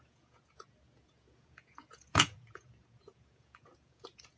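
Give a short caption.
Close-up chewing of chicken adobo, with scattered clicks of a metal spoon and fork against the bowls.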